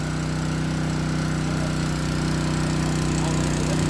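Small engine-driven portable water pump running steadily just after starting, drawing water from the river through its hose.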